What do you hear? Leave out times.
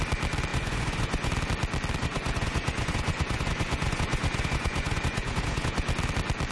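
Machine gun firing in one sustained automatic burst, a rapid, unbroken stream of shots at an even loudness.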